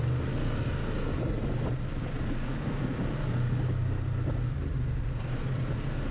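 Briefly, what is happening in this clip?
Yamaha Wolverine X2 side-by-side's engine running at low revs as it creeps forward at walking pace, heard from inside the open cab as a steady low drone.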